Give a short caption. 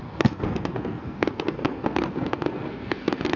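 Fireworks display going off: a rapid, continuous stream of bangs and crackles.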